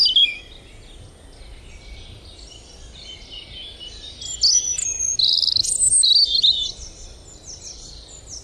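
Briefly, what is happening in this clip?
Birds chirping in short, high bursts.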